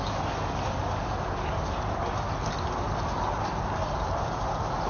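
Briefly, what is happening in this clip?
Irish setter puppies scuffling and romping on grass: scattered soft ticks and small knocks over a steady background hum.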